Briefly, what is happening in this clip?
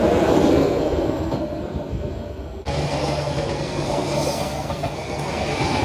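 Passenger train cars passing close by at speed: a steady rumble of steel wheels on the rails, with a regular clickety-clack as the wheels cross rail joints.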